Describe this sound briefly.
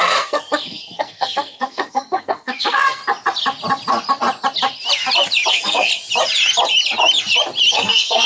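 A hen clucking in a fast, steady run, while ducklings and chicks peep in high chirps.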